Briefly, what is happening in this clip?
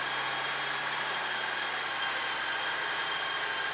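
Honda Gold Wing GL1800's flat-six engine idling steadily, with a steady high whine over the low running note that sinks slightly in pitch.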